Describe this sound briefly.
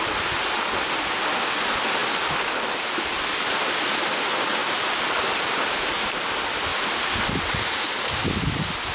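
A waterfall pouring down a rock face, a loud, steady rush of falling and splashing water.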